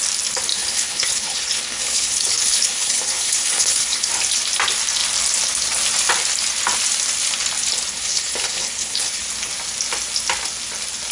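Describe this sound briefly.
Eggs with chopped tomato and avocado sizzling steadily in hot oil in a nonstick frying pan, with a wooden spatula stirring and scraping at times.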